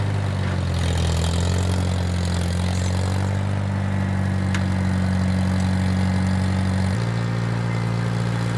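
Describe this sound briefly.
Old tractor's engine running as it is driven and manoeuvred on snow.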